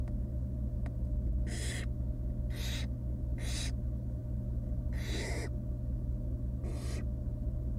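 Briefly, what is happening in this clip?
Barn owl nestlings making their hissing begging calls while being fed.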